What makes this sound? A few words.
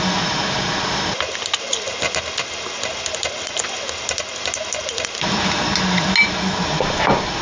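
knife chopping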